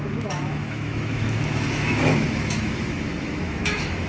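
Steady low rumble of road traffic, with a few short light clicks.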